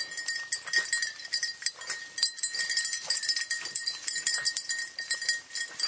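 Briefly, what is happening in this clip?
Small bells on a pack of hunting beagles' collars, jingling steadily as the dogs work through brush, over a continuous high ringing tone.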